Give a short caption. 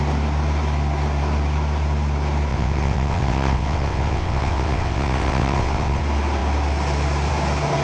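Machinery of a core-filled snack extrusion line running: a loud, steady low motor drone with a continuous noisy rush on top.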